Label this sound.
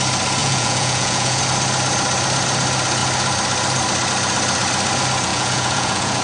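car engine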